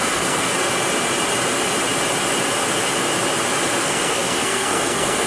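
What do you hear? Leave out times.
Steady rushing roar of jet aircraft in flight, engine and airflow noise together, with a faint steady high whine running through it.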